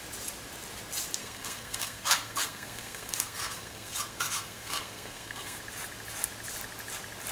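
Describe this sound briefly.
A paintbrush working rust primer onto a steel trailing arm: faint scattered brushing and scratching strokes with a few sharper clicks and taps.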